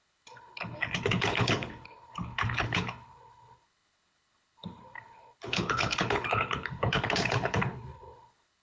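Typing on a computer keyboard, two short runs of rapid key clicks with a pause between them.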